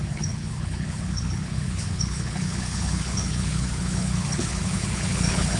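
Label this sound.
vehicle engine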